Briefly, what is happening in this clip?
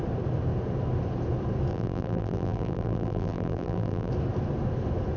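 Steady running noise inside a Tokyu Oimachi Line commuter train car under way: a low rumble from the wheels on the rails, with a few faint clicks now and then.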